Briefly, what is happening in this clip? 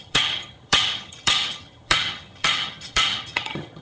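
A blacksmith's hammer strikes a red-hot steel pickaxe head over a round drift in its eye, on an anvil. The blows are sharp, ringing clangs.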